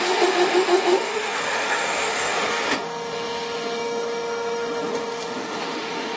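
Metalworking machine boring a hub bore in a light pass. A rhythmic cutting pulse about five times a second fades out about half a second in, the sound drops about two and a half seconds in, and a steady machine hum with a fixed tone is left.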